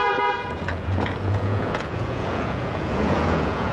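A car horn gives a short honk in the first half second, followed by steady street traffic noise with a low engine rumble.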